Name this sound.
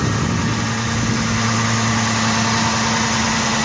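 tractor engine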